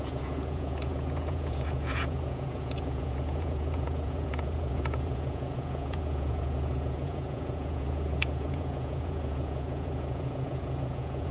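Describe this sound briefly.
Steady low engine-like hum.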